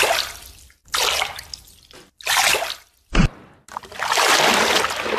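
Pool water splashing and sloshing as a person paddles through it with their arms: three short splashes, a sharp knock, then a longer run of sloshing.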